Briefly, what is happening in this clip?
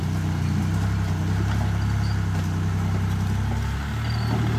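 Hitachi EX30 mini excavator's diesel engine running steadily, its note rising and falling with the digging load.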